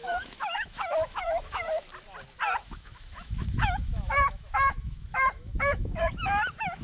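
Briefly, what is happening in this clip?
A pack of beagles baying on a rabbit's trail, with many short, overlapping, high yelping bawls in quick succession throughout.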